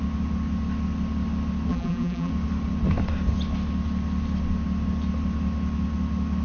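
Steady low electrical hum and buzz with a faint steady high tone, and a few clicks about three seconds in.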